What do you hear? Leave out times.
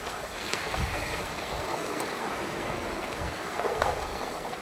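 Sea surf washing and surging against a rocky shoreline: a steady rushing wash that swells and eases, with a few short knocks in it.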